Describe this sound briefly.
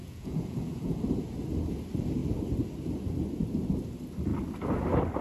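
A long roll of thunder over rain.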